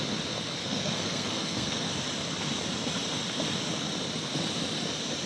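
Landslide of rock and debris pouring down a steep cliff face, heard as a steady rushing rumble.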